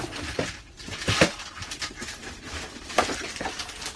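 Handling noise from an oxygen hose and its metal end fitting: rustling with a few sharp clicks and knocks, the loudest about one and a half seconds in and again near the three-second mark.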